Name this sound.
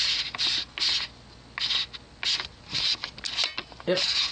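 rustling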